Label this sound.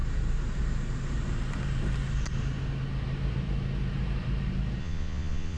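parking sensor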